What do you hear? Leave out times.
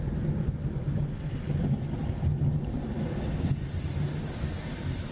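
Thunder rumbling low and steadily through a thunderstorm, with no sharp crack.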